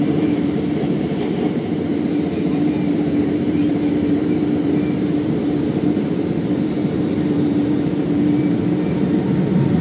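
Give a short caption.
Jet airliner engines running at taxi power, a steady hum.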